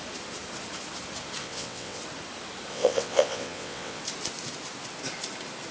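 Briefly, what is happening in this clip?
Small paintbrush dabbing and scratching wood preserver into soft, mouldered deadwood: faint scattered scratches and ticks.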